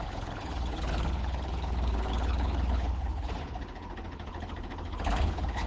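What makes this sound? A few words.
tractor engine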